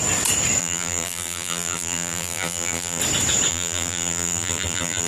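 Insects droning steadily at a high pitch, with a run of faint ticks partway through.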